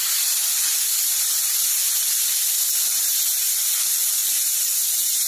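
Chopped tomatoes sizzling steadily in hot mustard oil in a kadai, a continuous even hiss as they fry.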